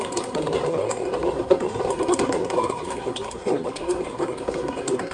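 Kitchen faucet running a thin stream over a jar into a stainless steel sink, with a steady hum and scattered small clicks as the jar is rubbed and turned under the water.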